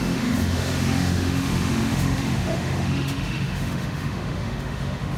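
Engine of a road vehicle running steadily, a low even hum.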